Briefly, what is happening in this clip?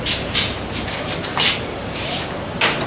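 Irregular handling noises: scattered clicks, knocks and short rustles of objects being picked up and moved.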